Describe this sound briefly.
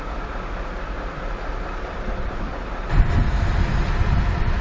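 Electric locomotive-hauled double-deck passenger train rolling along the rails with a steady low rumble of wheels on track.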